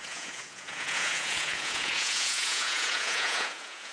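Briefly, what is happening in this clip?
Skis carving through crusty snow.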